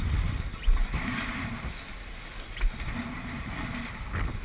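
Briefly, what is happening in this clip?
Wind buffeting the microphone and water rushing along the hull of a small sailboat under way, with a few sharp knocks.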